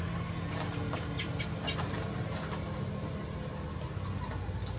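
A steady low engine hum, with a few faint clicks about one and a half to two seconds in.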